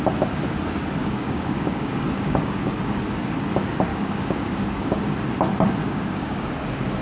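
Marker pen writing on a whiteboard: short scratchy strokes and light taps, the sharpest pair of clicks about five and a half seconds in, over a steady low room hum.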